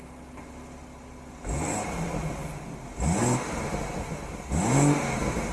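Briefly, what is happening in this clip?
BMW M140i's turbocharged 3.0-litre straight-six idling.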